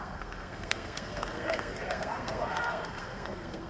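Indistinct voices in a large hall, with a scatter of sharp clicks.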